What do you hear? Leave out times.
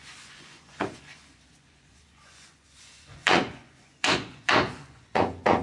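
A large 12 mm plywood floor sheet being shifted and knocked down into place over the van's metal floor: one wooden knock.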